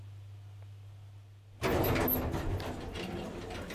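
Otis roped hydraulic elevator arriving: a low steady hum cuts off a little under two seconds in, and the car's sliding door opens loudly with a rattle that fades over the next two seconds. A sharp click comes near the end.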